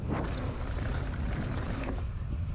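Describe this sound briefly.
Mountain bike rolling fast over a loose gravel and dirt trail: tyre rumble over the stones and knocks and rattles from the bike, under heavy wind buffeting on the action camera's microphone.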